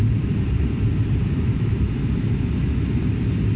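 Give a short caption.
Steady low rumble of engine and airflow heard inside an airliner's cabin in flight.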